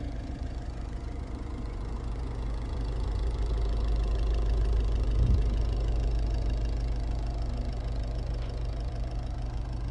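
Steady low mechanical hum, swelling slightly in the middle, with one dull thump about five seconds in.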